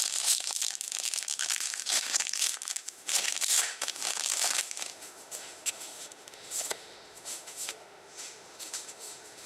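Foil wrapper of a Panini Contenders hockey card pack crinkling and tearing as it is ripped open, for about five seconds. Then quieter soft clicks and rustles as the cards are slid apart and fanned out.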